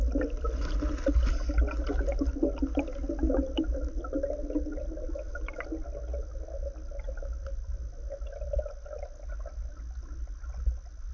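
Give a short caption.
Muffled underwater noise picked up through a camera housing.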